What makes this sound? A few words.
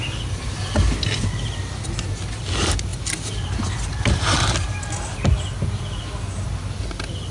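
handling noise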